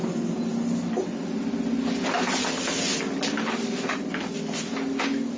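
Felt-tip marker scratching and tapping on a whiteboard as words are written: short scratchy strokes, the longest about two to three seconds in, then a run of small ticks. A steady low hum runs underneath.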